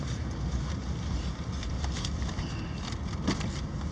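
Cabin noise of a 2003 Ford Explorer Sport Trac rolling slowly: the steady low rumble of its 4.0-litre V6 and tyres heard from inside the cab, with a few light clicks.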